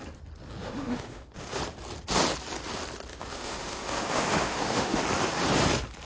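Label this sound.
plastic wrap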